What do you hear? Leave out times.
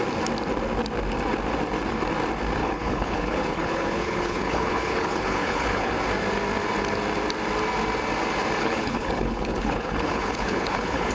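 Sport modified dirt-track race car's V8 engine running hard under race load, heard from inside the cockpit. Its pitch rises and falls over and over as the throttle goes on and off through the turns.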